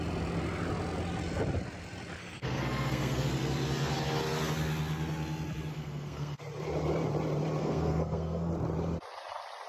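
Quad-bike (ATV) engines running at riding speed, a steady engine drone with a rush of noise over it. The sound changes abruptly at cuts, about two and a half seconds in and again about six and a half seconds in. Near the end the low engine tone drops out, leaving a thinner hiss.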